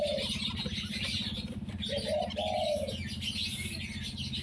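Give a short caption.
Birds calling in a pen.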